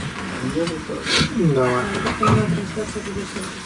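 Speech only: a short spell of low, casual talk in a small room, including a brief "da".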